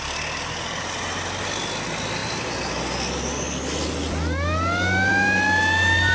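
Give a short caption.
A fire engine's diesel engine running as the rig pulls out.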